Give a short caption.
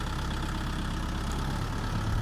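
Kubota MU5501 tractor's four-cylinder diesel engine running steadily while it reverses a loaded trolley.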